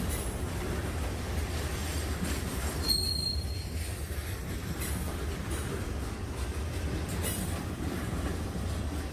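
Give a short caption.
CN freight train rolling past, its cars making a steady heavy rumble with scattered clicks of wheels over the rails.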